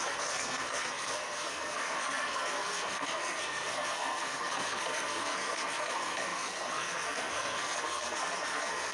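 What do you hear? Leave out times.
Wire balloon whisk beating a thin matcha custard mixture in a stainless steel bowl: a steady rapid scraping and sloshing of the wires against the metal, with an occasional louder clink.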